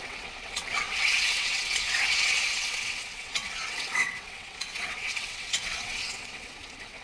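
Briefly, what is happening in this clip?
Curry hissing and sizzling in an iron kadai.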